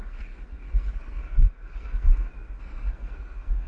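Sea water sloshing and lapping around a camera held at the water's surface, with uneven low rumbling buffets on the microphone and one thump about one and a half seconds in.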